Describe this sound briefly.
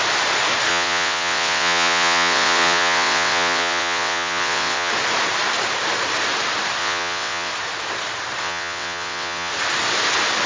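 Steel wool scrubbing the metal body of an old Lockwood padlock, a steady scratchy hiss, cleaning the lock during its restoration.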